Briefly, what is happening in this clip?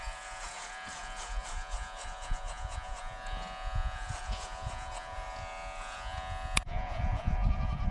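Electric hair clippers running with a steady buzz, cutting hair.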